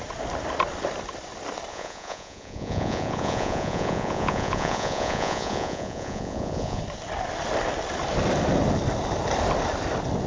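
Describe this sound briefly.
Wind rushing over the microphone of a skier's camera on a downhill run, swelling and easing in surges with speed, mixed with the hiss of skis sliding on the snow.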